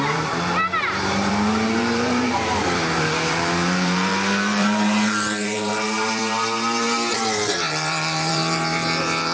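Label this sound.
car engine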